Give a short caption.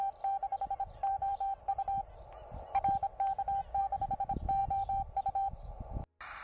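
Morse code (CW) on the 20-metre amateur band coming from the small speaker of an Amnvolt mini SI4732 receiver: a single mid-pitched beep keyed on and off in dots and dashes over faint band noise.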